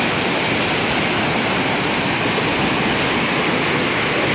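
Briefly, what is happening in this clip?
Cold lahar flood, a torrent of muddy water carrying sand, stones and logs, rushing past in a loud, steady, unbroken noise.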